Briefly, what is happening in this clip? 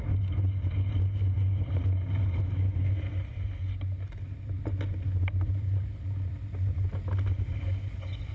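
Steady, muffled low rumble of a bicycle riding on wet city pavement in traffic.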